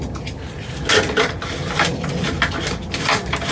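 A few light knocks and clatters from plastic bottles being handled on a bench, over a low steady hum.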